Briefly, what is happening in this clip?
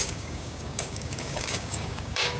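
Sharp metal-on-metal hammer blows, a small sledgehammer striking a tool held against a Honda CB750 motorcycle's frame near the engine.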